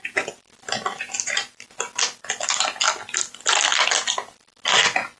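Paper carrier tape of SMD components crinkling and crackling as it is handled, in irregular bursts with short gaps.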